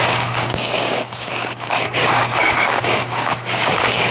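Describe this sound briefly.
Rough grinding surface of a homemade hand tool scraped rapidly back and forth against a surface, a dense run of scraping strokes broken by a few short pauses. A low steady hum lies underneath.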